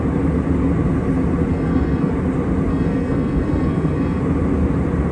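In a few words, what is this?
airliner cabin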